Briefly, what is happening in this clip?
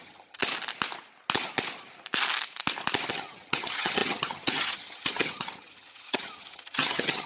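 Aerial fireworks bursting in rapid succession.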